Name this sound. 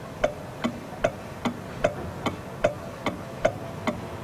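clock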